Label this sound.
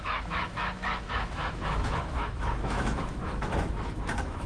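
train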